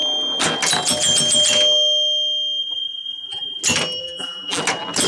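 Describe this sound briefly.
1976 Gottlieb Target Alpha electromechanical pinball machine scoring during play. Four runs of rapid clicks from the score reels and relays each set off ringing chime tones that slowly die away.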